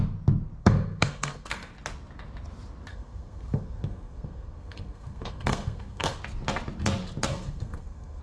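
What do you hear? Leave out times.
Hand tools clicking and knocking against a uPVC door frame as the glazing beads are prised out to free the glass panel. The sound comes in four bursts of quick, sharp taps with pauses between.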